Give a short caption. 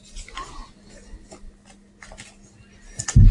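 Light rustles and small ticks of trading cards being handled and slid one by one.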